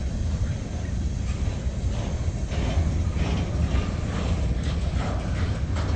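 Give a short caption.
Freight cars of a Norfolk Southern mixed freight train, tank cars and covered hoppers, rolling past. A steady rumble of steel wheels on rail.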